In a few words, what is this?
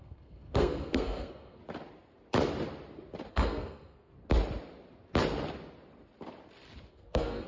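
fireworks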